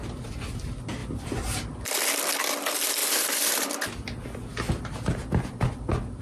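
Clear plastic wrapping crinkling loudly for about two seconds as a pillow is pulled out of its cardboard box, followed by a few sharp knocks and rustles as the pillow and box are handled.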